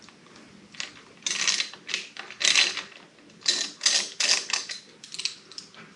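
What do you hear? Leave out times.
Irregular bursts of small metallic clicks and rattles as a Torx driver works at the screws of a Harley-Davidson handlebar switch housing.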